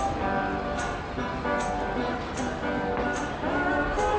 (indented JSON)
{
  "title": "High Street, Salisbury, UK - 054 Busker, passers-by",
  "date": "2017-02-24 13:01:00",
  "latitude": "51.07",
  "longitude": "-1.80",
  "altitude": "50",
  "timezone": "Europe/London"
}